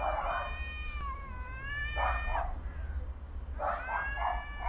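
A cat yowling in long, drawn-out, wavering calls: one trails off about two and a half seconds in, and a second starts near four seconds, with rougher noisy bursts alongside them.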